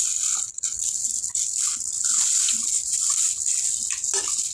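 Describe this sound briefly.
Eating sounds: chewing mouthfuls of cooked tilapia, with scattered small clicks and crinkles from a spoon and plastic-gloved fingers picking the fish apart on a plate, over a steady high hiss.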